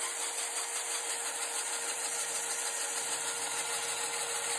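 Lego electric motors running steadily and turning the model car's exposed plastic gear train: an even whir with a constant hum and a fine gear rattle.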